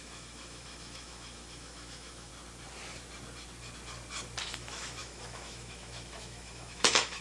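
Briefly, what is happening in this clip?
Domestic cat panting in quick, even breaths, worked up from excited play.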